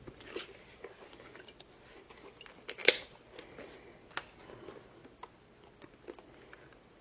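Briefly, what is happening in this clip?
Scattered light clicks and taps of a plastic sun visor mirror door being handled on paper.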